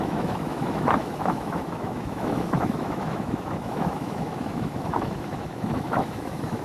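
Wind buffeting the microphone in uneven gusts, a rough, noisy rush with brief flare-ups.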